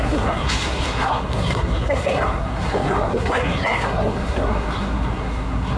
保護廟, Jinhu Township - In the temple
In the temple, Birds singing, Construction Sound
Zoom H2n MS +XY
3 November, 10:13